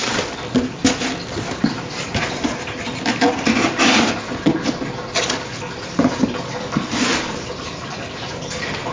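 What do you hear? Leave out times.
Foil bubble-insulated liner rustling and crinkling as it is handled and folded inside a cardboard box, in repeated bursts of crackle, with a few sharp knocks against the cardboard.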